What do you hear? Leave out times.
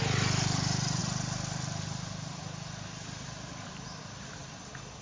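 A vehicle passing along the road.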